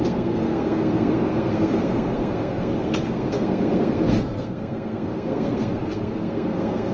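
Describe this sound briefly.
Tram running along its rails, heard from the front of the car: a steady hum of motors and wheels with a few light clicks.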